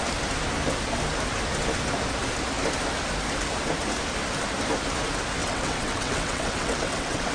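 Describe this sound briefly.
Steady rain falling: an even hiss of rain on surfaces, with a few sharper drop ticks scattered through it.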